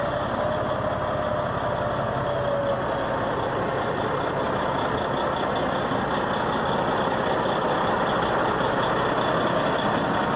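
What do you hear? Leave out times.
Caterpillar 627E wheel tractor-scraper's diesel engine idling steadily, with a steady high whine running over the engine noise.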